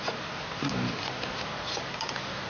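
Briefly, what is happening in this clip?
A scattering of light, sharp clicks and taps at an uneven pace, tools and parts being handled during hands-on work.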